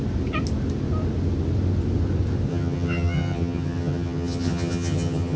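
Black-billed magpie calling: a faint short note about half a second in, then one nasal, mewing call about two and a half seconds in, and a quick run of dry clicking chatter near the end. A steady low background rumble lies underneath.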